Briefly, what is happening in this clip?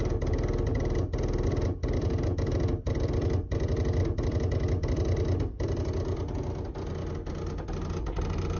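The vibratory pump of a Gaggiuino-modded Gaggia Classic Evo Pro is buzzing as it brews an espresso shot.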